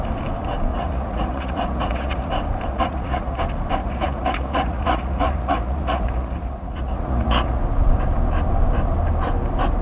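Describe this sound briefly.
Hedgehogs eating at a food bowl.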